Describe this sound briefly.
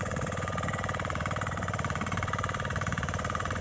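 KisanKraft KK-CI300D 6 HP power weeder engine running steadily under load as its tines till the soil.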